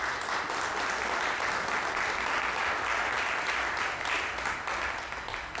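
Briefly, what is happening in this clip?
Congregation applauding a flute solo: a few scattered claps.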